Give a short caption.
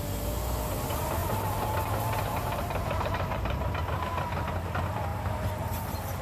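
Cat 953D track loader's diesel engine running and working under load, its pitch rising and falling as the machine moves and lifts its bucket to load fill into a dump truck.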